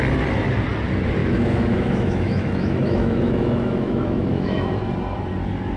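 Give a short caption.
Low rumble of city traffic from a nearby road.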